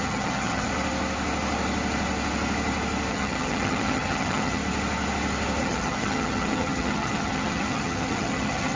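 Sawmill machinery running with a steady, even motor hum, with no knocks or breaks.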